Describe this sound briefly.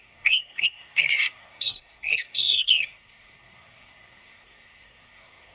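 Male oriental magpie robin singing in two phrases of sharp, fast whistled notes that swoop up and down.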